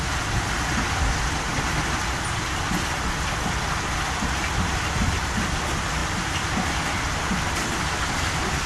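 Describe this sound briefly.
Commercial front-loading washing machine on its wash cycle, the drum turning and tumbling the wet load with a steady low rumble.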